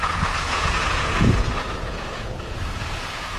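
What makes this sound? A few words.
chairlift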